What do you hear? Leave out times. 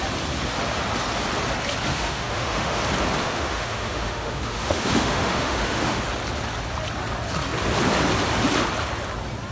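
Small ocean waves breaking and washing up a sandy beach, surging louder a few times, with wind buffeting the microphone.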